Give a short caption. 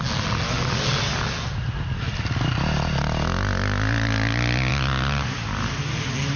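Off-road dirt bike engines revving hard as a pack of motorcycles accelerates away from a race start.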